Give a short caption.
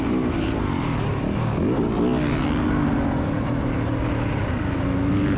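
2023 Yamaha YZ450F's 450 cc single-cylinder four-stroke engine under hard riding, revving up and dropping off again and again as the throttle is opened and closed.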